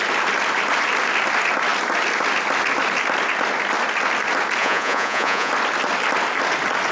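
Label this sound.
applause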